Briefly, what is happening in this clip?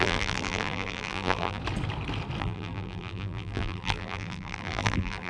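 Irregular crackling and light ticks over a low rumble: the rubbing and handling noise of a body-mounted action camera as the wearer walks along a concrete street.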